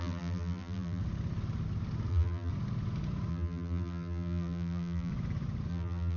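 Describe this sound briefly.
ATV engine running and driven hard.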